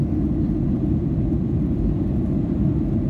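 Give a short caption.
Jet airliner cabin noise in flight: a steady low rush of engines and airflow, heard from inside the cabin, with no change throughout.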